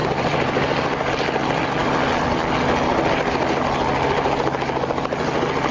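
Helicopter hovering, its engine and rotor making a steady drone with a fast, even chop.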